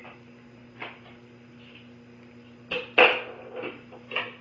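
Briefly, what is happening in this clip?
Paper microwave popcorn bag rustling and crinkling as popcorn is shaken out of it into a bowl.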